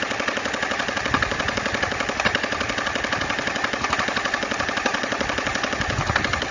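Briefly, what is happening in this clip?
Jinming M4A1 electric gel blaster firing on full auto in one unbroken burst, a continuous fast rattle at a steady rate as it empties a full magazine.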